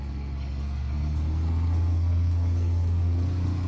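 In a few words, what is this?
truck engine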